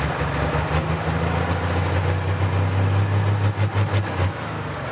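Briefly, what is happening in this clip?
Pro Stock pulling tractor's turbocharged diesel engine revving at the starting line.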